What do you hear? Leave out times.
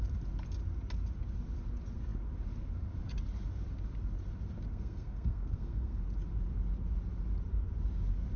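Low rumble of a vehicle creeping along a rough dirt trail, heard from inside the cabin, with light metallic jingling and clicking rattles over the bumps.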